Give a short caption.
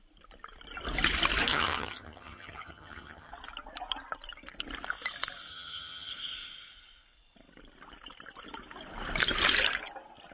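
Scuba diver breathing through a regulator: a hissing inhalation.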